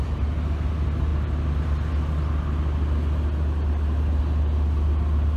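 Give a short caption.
Steady low rumble of a motor vehicle on the road, engine and tyre noise.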